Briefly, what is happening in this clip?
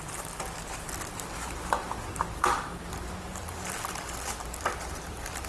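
Thin clear plastic bag wrapped round a wired mouse and its cable crinkling softly as it is handled.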